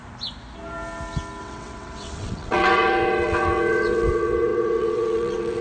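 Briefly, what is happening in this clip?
A rope-pulled church bell tolling.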